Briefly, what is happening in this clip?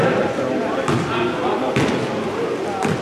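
A basketball being dribbled on a gym floor, repeated bounces under people's voices calling out in the gym.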